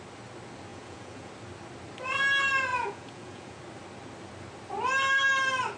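Blue point Siamese cat crying: two long, drawn-out meows about a second each, roughly two and a half seconds apart, each rising slightly and then dropping in pitch at the end. They are its demand cries to have a door opened.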